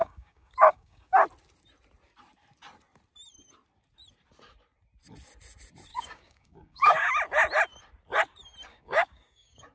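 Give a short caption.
Canine barking in three quick runs of four to six barks each, with some high wavering yelps just before each run.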